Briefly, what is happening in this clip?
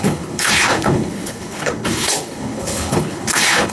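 Home-built pleating machine cycling.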